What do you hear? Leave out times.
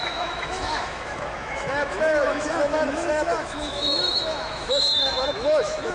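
Wrestling gym ambience: a steady hubbub of voices and shouts from around the hall, cut by about eight short referee whistle blasts from the surrounding mats, with occasional thuds and slaps of bodies on the mats.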